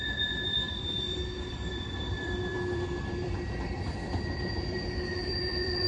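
Freight cars of a long train rolling past with wheel squeal over a low rumble. Several steady high squealing tones run together, and one fades out and another comes in about halfway through.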